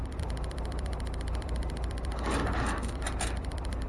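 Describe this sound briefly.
A truck on the move: a steady low engine and road rumble.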